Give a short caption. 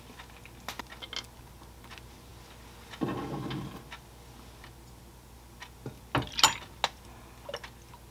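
Small kitchen handling sounds: scattered light clicks and taps of utensils against dishes.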